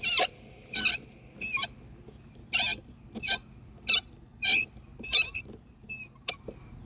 Sound effects > Other mechanisms, engines, machines
METLFric-Samsung Galaxy Smartphone, CU Valve Squeaks Nicholas Judy TDC
A valve squeaking.